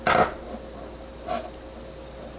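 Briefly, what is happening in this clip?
Large wooden knitting needles tapping and clicking together as stitches are worked in chunky yarn.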